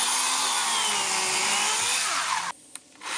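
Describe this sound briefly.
Makita UC4020A corded electric chainsaw with a 40 cm bar cutting through a thick log.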